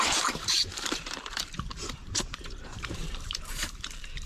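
People sucking and slurping cooked freshwater snails (ghonghi) out of their shells in gravy: a string of short wet slurps and clicks, the loudest in the first second.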